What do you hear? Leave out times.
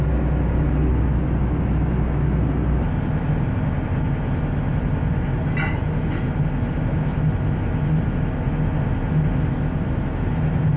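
Excavator diesel engine running steadily.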